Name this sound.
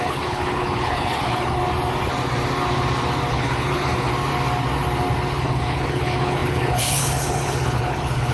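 diesel locomotive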